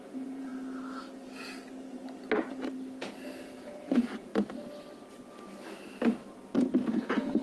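Hands knocking and tapping on a wooden desk: several sharp knocks, the loudest about two and a half seconds in and a quick cluster near the end, over a steady low hum.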